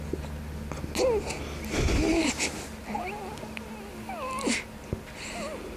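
Infant cooing: several short gliding vocal sounds, with a louder breathy noise about one and a half seconds in.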